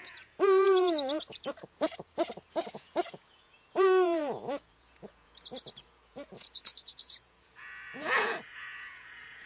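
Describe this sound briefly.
Angry corvids cawing harshly over and over.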